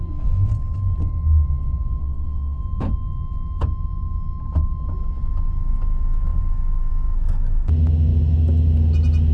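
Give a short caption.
Inside a 1984 Chevrolet Monte Carlo as the driver gets in: a door thuds, several sharp knocks, and keys jangle.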